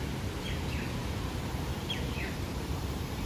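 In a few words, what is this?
bird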